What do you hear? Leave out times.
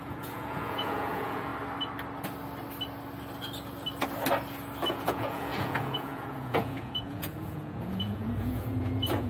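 Alexander Dennis double-decker bus engine idling.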